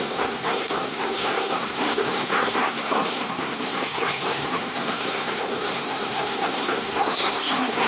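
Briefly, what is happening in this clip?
Young Beauceron dogs panting as they play, over a steady noisy background.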